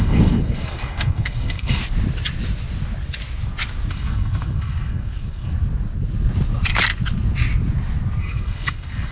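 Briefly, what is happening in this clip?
Ski boots crunching and stamping in deep snow on an uphill climb on foot, with irregular sharp crunches over a steady low rumble of wind on the microphone.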